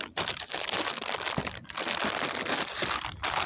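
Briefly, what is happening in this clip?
Plastic soft-bait packets crinkling as hands rummage through a tackle bag, in stretches with brief pauses.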